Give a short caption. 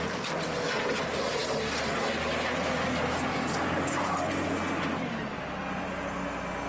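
Wheel loader's diesel engine running close up.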